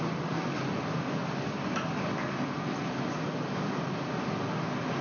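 Steady low rumble of a gas-fired glory hole burning while a blowpipe of hot glass is turned inside to reheat it.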